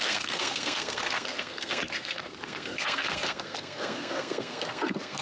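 Sea water washing and splashing over shoreline rocks, with wind noise on the microphone and scattered short knocks and splashes.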